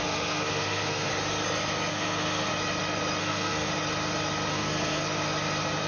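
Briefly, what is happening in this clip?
Farmall 200 tractor's four-cylinder engine running at idle just after a cold start.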